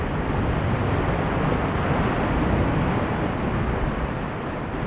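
Roar of a strong tidal current heard underwater: a steady, dense rushing noise, likened to a passing freight train.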